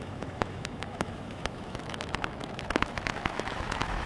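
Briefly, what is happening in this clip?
Heavy rain falling on floodwater: a steady hiss with many sharp drop clicks.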